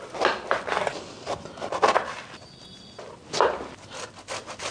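Kitchen knife cutting a pineapple on a wooden cutting board. It gives a series of sharp knocks as the blade strikes the board, the loudest about three and a half seconds in, then quicker, softer slicing strokes near the end as the skin is cut away.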